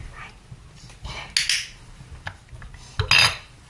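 Two sharp metallic clicks, each a quick double, about a second and a half apart, the second one louder.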